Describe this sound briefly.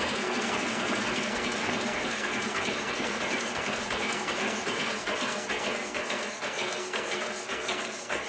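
A 10 HP single-cylinder Lister-type diesel flywheel engine (Ashwamegh Lister clone) with its generator head, shut down and coasting to a stop.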